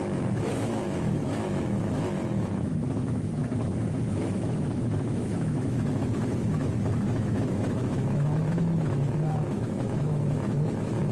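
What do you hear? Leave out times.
Drag-race motorcycle engines running and revving, their pitch rising and falling, over a steady loud din.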